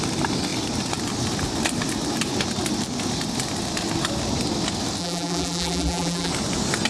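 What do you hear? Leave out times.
A large bonfire of wooden furniture and scrap burning: a steady hiss of flame with frequent sharp crackles and pops throughout.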